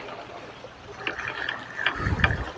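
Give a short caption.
Small waves lapping on a sandy lakeshore.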